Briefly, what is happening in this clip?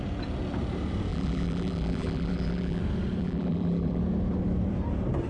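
A diesel-electric switcher locomotive passing close by at low speed, its diesel engine drone growing louder as the engine comes alongside, over the rumble of wheels on the rails.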